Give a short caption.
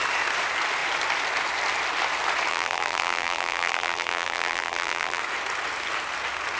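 Audience applauding.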